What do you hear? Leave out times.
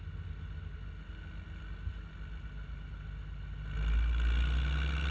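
International Harvester 1455 tractor's diesel engine running as the tractor drives, close to the microphone on the hood.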